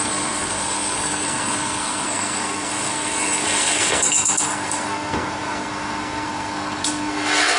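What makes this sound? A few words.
drill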